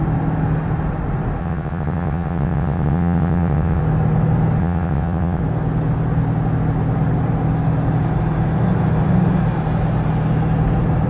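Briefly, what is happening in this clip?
Ford Mustang cruising on a highway, heard from inside the cabin: a steady engine drone over tyre and road noise.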